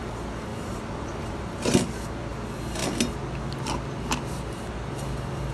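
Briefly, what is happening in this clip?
A few light clicks and clinks of paintbrushes and paint supplies being handled on a glass-topped table.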